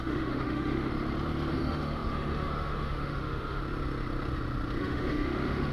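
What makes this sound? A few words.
motorcycle engine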